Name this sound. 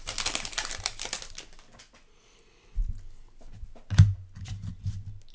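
card pack wrapper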